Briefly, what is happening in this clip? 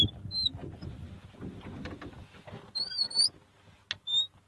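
Bird chirps.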